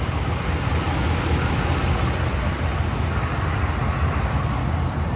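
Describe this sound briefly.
A 5.7-litre HEMI V8 in a Ram 1500 pickup idling steadily, a low, even rumble.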